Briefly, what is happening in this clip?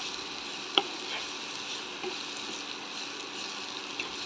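Green chillies frying in a pan with a steady sizzle while a spatula stirs them.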